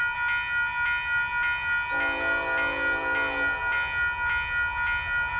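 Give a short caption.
Grade-crossing warning bell ringing steadily while an approaching diesel freight locomotive sounds its horn for the crossing in the standard pattern: long, long, short, long. The low rumble of the locomotives' engines and wheels builds under the last blast as the train reaches the crossing.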